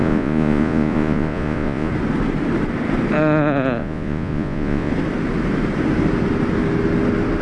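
Benelli Leoncino 500 parallel-twin motorcycle cruising at motorway speed: a steady rush of wind over the helmet microphone mixed with engine and road noise. A short wordless vocal sound from the rider comes about three seconds in.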